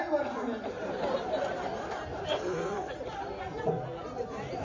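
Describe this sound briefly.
Several voices talking at once, a jumble of overlapping chatter.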